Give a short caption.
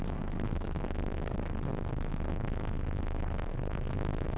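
Loud, steady rushing noise from the onboard camera microphone of a radio-controlled plane in flight: wind and propeller-motor noise, distorted and muffled above the midrange, with no change in pitch.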